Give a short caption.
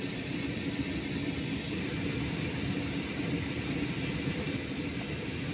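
Steady airliner cabin noise in flight: engine drone and rushing air heard from inside the cabin, with a low steady hum.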